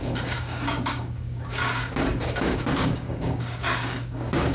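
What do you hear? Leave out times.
Gloved punches landing on a hanging water-filled rubber heavy bag: a long series of sharp impacts, thrown in quick combinations of two to several strikes with short pauses between them.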